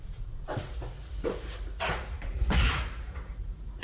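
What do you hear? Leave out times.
Footsteps and light knocks on a hard floor in an empty room.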